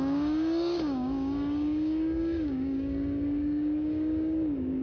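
Audi R8 Plus's 5.2-litre V10 at full throttle under hard acceleration. The engine note climbs and then drops sharply at three quick upshifts: about a second in, about halfway, and near the end.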